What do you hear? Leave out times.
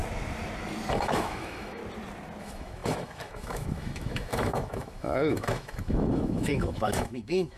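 A heavy wheelie bin full of plastic bottles and cans being tipped out, the containers clattering and clinking as they slide out in three long rushes with pauses between.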